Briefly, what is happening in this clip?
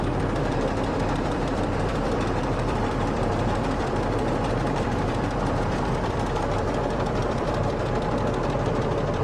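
LeBlond 1610 Servo Shift heavy-duty engine lathe running under power with its spindle turning at speed: a steady, loud mechanical running noise from the geared headstock and drive, with a gear whine over it.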